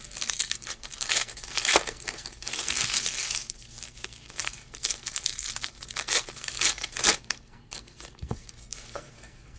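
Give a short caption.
Foil trading-card pack wrappers being torn open and crinkled by hand, in repeated irregular crackly bursts.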